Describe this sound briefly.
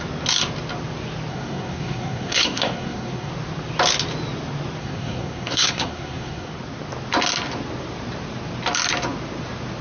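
Ratchet wrench turning a thread tap into a drilled hole in cast metal.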